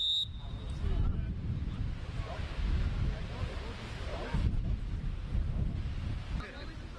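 Referee's whistle blowing one blast of a little under a second, signalling half-time. After it comes a rumble of wind buffeting the microphone.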